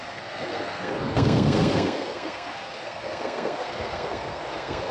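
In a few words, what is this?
ocean waves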